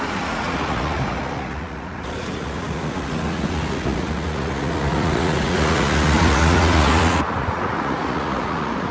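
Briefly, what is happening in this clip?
Road traffic on a street: a steady wash of tyre and engine noise that swells several times as vehicles pass.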